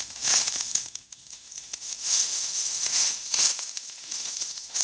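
Dry leaf litter rustling and crackling in a run of separate crinkly bursts, as the ground where a jackfruit lies is stirred.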